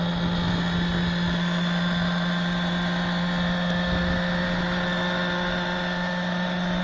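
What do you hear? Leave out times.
Two-stroke nitro glow engine of a T-Rex 600 RC helicopter on its first run, running at a steady high speed with the rotors turning.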